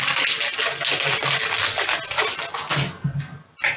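A foil trading-card pack being torn open and its wrapper crinkled: a dense run of fine crackles lasting about three and a half seconds, then one short sharp crackle near the end.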